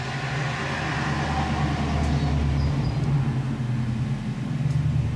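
A heavy engine running steadily, a low rumble that grows gradually louder.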